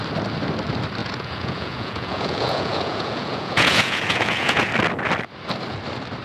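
Wind buffeting the phone microphone through an open car window while driving, over a low rumble of the road and engine, with louder gusts about four and five seconds in.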